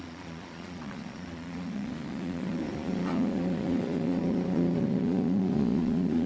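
A motor engine running steadily, growing louder about halfway through, with a faint click or two.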